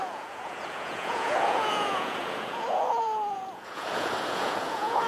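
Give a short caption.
Ocean surf washing steadily, with a woman crying over it in repeated high, wavering wails.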